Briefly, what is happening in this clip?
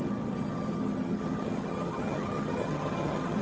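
Cabin noise inside a CRJ-900 regional jet on approach: the steady roar of airflow and its rear-mounted General Electric CF34 turbofan engines, with a low hum that comes and goes and a faint high whine.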